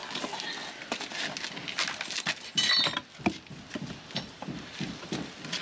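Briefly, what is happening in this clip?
Broken concrete and rubble being shifted and trodden on: irregular scrapes, knocks and crunches of stone.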